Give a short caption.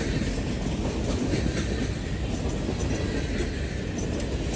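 Freight train of tank cars and boxcars passing at close range: steel wheels rolling over the rails in a steady heavy rumble, with a few sharp clicks.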